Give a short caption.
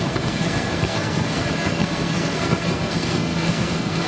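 Motorcycle engine running at speed with wind rushing over the microphone, the engine note shifting up and down in steps several times.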